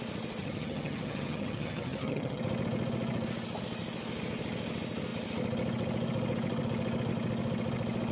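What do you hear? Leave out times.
Large circular sawmill blade, driven by a 24 hp diesel engine, ripping mahogany boards. The engine runs steadily under heavy load.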